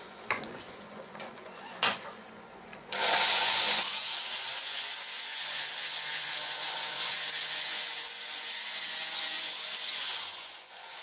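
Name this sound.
rotary tool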